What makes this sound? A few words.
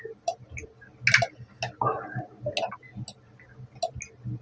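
mouse click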